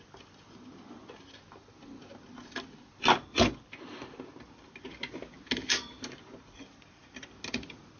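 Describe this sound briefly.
Memory modules being handled and pressed into a server's RAM slots.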